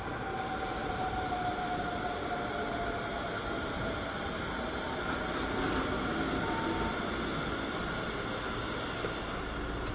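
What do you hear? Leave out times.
Taoyuan Airport MRT commuter train pulling in and braking to a stop at the platform: a steady rumble and hiss.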